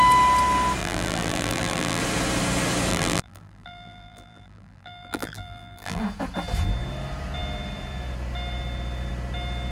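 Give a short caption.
Subaru Outback key-in-ignition reminder chime.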